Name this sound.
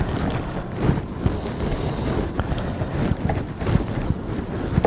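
wind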